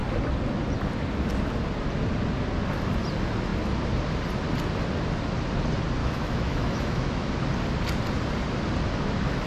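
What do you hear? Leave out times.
Steady rushing roar of a waterfall's falling water.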